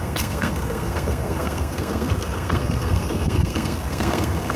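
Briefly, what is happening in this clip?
Bicycle rolling over brick paving, its frame and front wire basket rattling quickly over the paver joints along with tyre noise.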